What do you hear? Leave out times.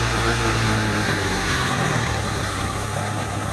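Kubota M6040 SU tractor's diesel engine running under load, its pitch dipping and rising several times, growing louder as it draws near.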